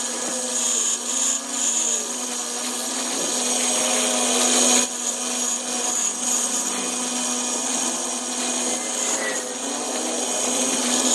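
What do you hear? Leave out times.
Pedestal bench grinder running, its stone wheel grinding a small steel part held by hand: a steady motor hum under a rasping hiss.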